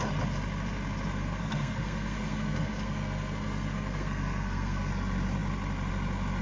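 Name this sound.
backhoe loader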